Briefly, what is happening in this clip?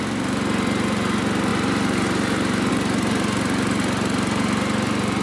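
The 11 hp engine of a 1978 Montgomery Ward garden tractor, built by MTD, running steadily.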